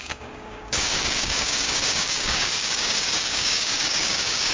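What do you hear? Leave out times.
Stick arc welding on a steel tube frame with an inverter welder.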